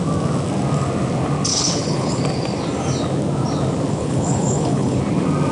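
Steady low background noise with a few brief, high-pitched chirps, the sharpest and loudest about one and a half seconds in.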